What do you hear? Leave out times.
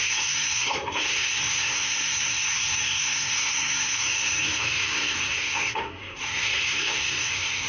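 Aluminium pressure cooker venting its remaining steam through the weighted valve, which is held up with a spoon: a steady hiss.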